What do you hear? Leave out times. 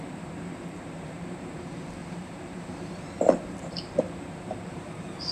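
Steady low background hum with no speech.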